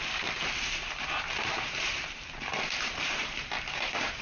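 Scissors cutting through taped plastic bubble-wrap packaging, the plastic crinkling throughout, with four sharp clicks about a second apart.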